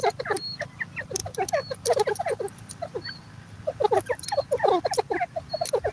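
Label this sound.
francolin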